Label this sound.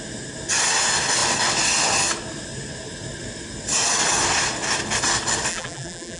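spoon stirring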